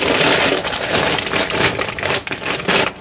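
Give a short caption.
Plastic wrapping crinkling as it is handled.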